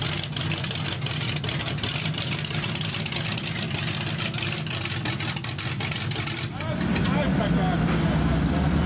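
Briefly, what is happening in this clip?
Hot rod car engines running loudly at idle, a steady, rough exhaust note with rapid firing pulses that carries on without a break.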